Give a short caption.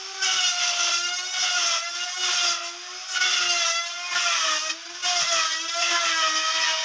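Table-mounted wood router cutting a molding profile into long wooden strips. Its high motor whine sags in pitch each time a strip is pushed through the bit and rises again between passes, with cutting noise rising and falling.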